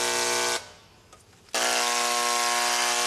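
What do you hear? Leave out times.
Handheld electric paint sprayer buzzing steadily as it sprays.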